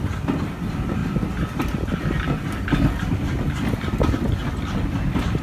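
Vintage steam-hauled passenger carriages rolling past close by, their wheels giving a low rumble and irregular clicks over the rail joints.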